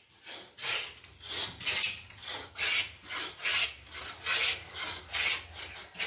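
Hand tool rasping across a plywood board in quick, even back-and-forth strokes, about two to three a second, over a low steady hum.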